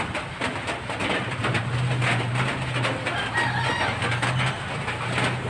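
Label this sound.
pigeon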